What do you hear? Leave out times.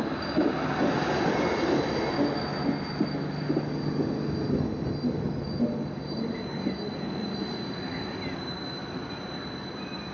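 Diesel multiple unit train passing.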